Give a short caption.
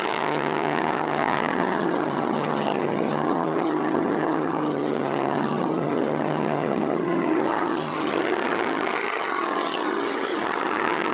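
Several race trucks' engines running hard in a pack around an oval track. Their pitch rises and falls again and again as the trucks accelerate and lift through the turns, with several engine notes overlapping at once.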